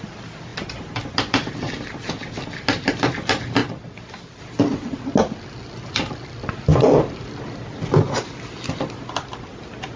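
Small irregular clicks and taps of a mini screwdriver and gloved fingers on a laptop's mSATA solid-state drive and plastic chassis, as the drive's retaining screw is undone and the drive is pulled from its slot, with a louder knock about six and a half seconds in.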